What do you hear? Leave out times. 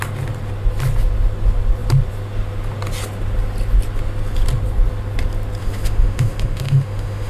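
Hands pulling and spreading cards from a deck of illustrated cards on a tabletop: scattered soft clicks, taps and sliding scrapes, over a steady low hum.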